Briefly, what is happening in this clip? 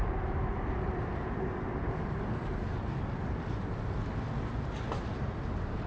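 Wind buffeting the microphone in a steady low rumble while riding a bicycle.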